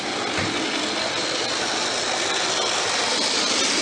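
Model railway locomotive running: its electric motor and wheels rumble steadily on the track, growing louder as the train approaches and comes out of the tunnel. There is one short knock about half a second in.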